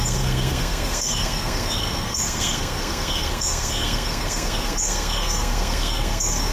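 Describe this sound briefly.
Ruby-throated hummingbird giving short, high chip notes, singly and in small runs, over a steady high whine and a low hum.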